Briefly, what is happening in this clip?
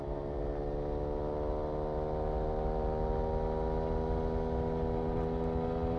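2022 Yamaha YZF-R125's single-cylinder four-stroke engine running under way through a full Akrapovic exhaust system, loud and held at fairly steady revs.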